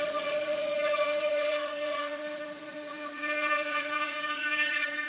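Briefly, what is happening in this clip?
Multi-spindle 4-axis CNC wood router running, its spindles holding a steady high whine while the bits carve wooden furniture legs, with a rough cutting hiss over it.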